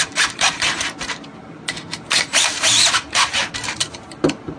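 Irregular metallic clicks and rattles of hand tools on a sight pusher, its clamp screw being tightened down on the pistol slide, densest about halfway through.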